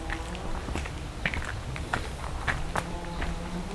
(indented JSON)
{
  "title": "ruin of german ammunition factory in Ludwikowice Klodzkie, Poland",
  "date": "2009-10-17 11:15:00",
  "description": "walking outside the bunkers",
  "latitude": "50.63",
  "longitude": "16.49",
  "altitude": "526",
  "timezone": "Europe/Berlin"
}